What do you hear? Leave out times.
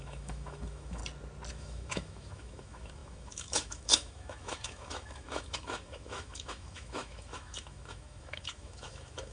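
Close-miked chewing and wet mouth sounds of a person eating rice and curried fish by hand, with many small clicks and smacks. A few sharper, louder clicks stand out.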